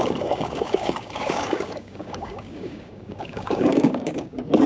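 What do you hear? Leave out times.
Water splashing and sloshing against the side of a plastic kayak as a porgy on a coiled leash is dipped in the water alongside.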